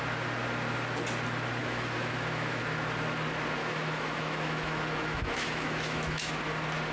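Arno 40 cm table fan running at its top 'ultra' speed: a steady rush of air over a low motor hum. A paper leaflet held in the airflow flaps and rustles a few times, about a second in and again around five to six seconds in.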